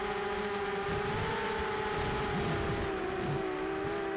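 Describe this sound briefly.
250-size FPV quadcopter's brushless motors and propellers whining, the pitch rising and falling with throttle.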